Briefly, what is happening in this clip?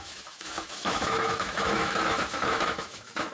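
Plastic mailer bag crinkling and rustling as it is pulled open, with rocks knocking against each other and onto a bench as they spill out.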